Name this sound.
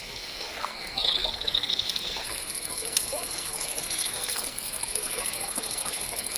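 animal calls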